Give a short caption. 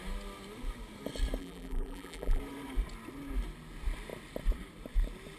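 Jet ski engine running at low revs, its note stepping up and down as the throttle changes, under repeated deep thumps of wind buffeting the microphone.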